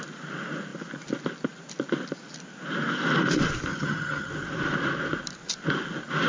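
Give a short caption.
Scraping and rustling handling noise close to the microphone from a spinning rod and reel being taken up and worked by hand.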